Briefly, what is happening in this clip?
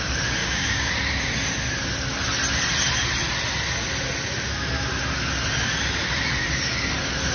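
A pack of radio-controlled midget race cars lapping a clay oval, their motors whining high and sliding up and down in pitch as the cars accelerate and slow through the turns.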